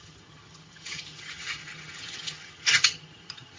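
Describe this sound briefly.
Hands kneading and squishing clear slime loaded with foam beads and glitter in a glass dish: quiet, irregular sticky crackles and pops.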